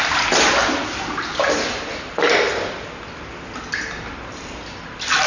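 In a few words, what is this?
water splash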